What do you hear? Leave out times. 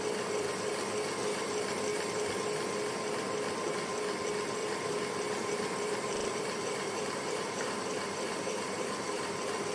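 Ceiling fan running: a soft, continuous whirring hiss with a steady low hum under it.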